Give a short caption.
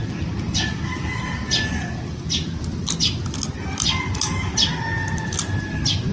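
Peanuts being crunched and chewed close to the microphone.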